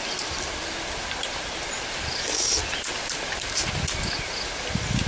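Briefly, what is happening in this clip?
Close-up eating sounds.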